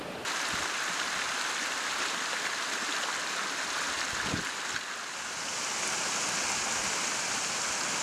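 Mountain stream water rushing and spilling off the ends of a row of metal gutter channels into the stream. The sound gets suddenly louder about half a second in, and there is a short thump about four and a half seconds in.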